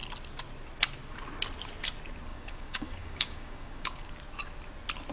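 Close-up chewing of undercooked, firm spaghetti, with small irregular crunchy clicks from the mouth.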